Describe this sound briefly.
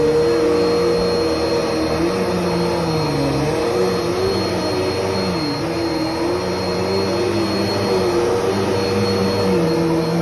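Upright vacuum cleaner running on carpet: a steady motor whine over rushing air, with a lower hum that slowly wavers in pitch as the machine is pushed back and forth.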